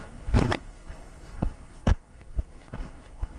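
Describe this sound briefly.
Irregular knocks and scuffs picked up by a GoPro worn on a cat as it moves.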